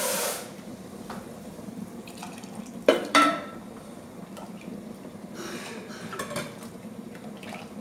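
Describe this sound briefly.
Cooking at a gas stove.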